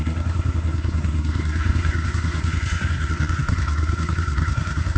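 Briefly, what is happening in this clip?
Honda CX500 cafe racer's V-twin engine running.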